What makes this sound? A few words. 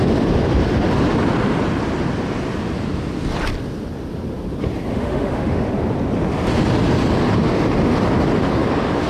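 ocean waves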